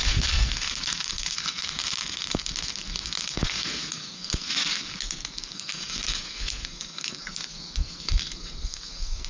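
Small fire of dry grass and twigs burning, crackling with many sharp pops that come thick at first and thin out toward the end. A steady high-pitched sound comes in about six and a half seconds in.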